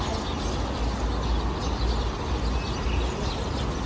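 Steady outdoor background noise with a low rumble and faint, short high chirps.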